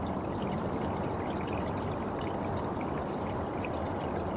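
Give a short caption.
Small forest brook running steadily, a constant rush of water with fine trickling splashes.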